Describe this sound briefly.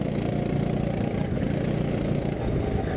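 Go-kart engine running hard under the driver, heard close from the kart's own onboard camera.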